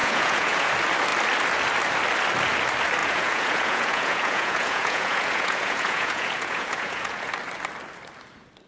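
Audience applauding with steady, dense clapping that fades out near the end.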